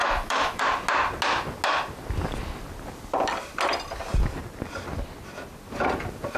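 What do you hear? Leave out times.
Wooden face vise of an old cabinetmaker's workbench being worked by hand, wood rubbing on wood.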